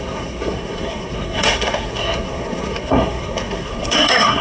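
Kitchen clatter: a couple of light knocks, then, near the end, two ringing metal clanks against a stainless steel cooking pot as chopped leeks are tipped into the stew.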